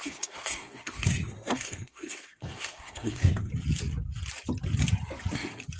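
Sea water splashing and slapping against the hull of a small fishing boat, irregular and choppy, with gusts of wind on the microphone.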